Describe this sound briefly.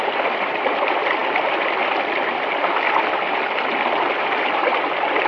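Shallow stream running over a low rocky step in a small cascade: a steady rush of flowing water.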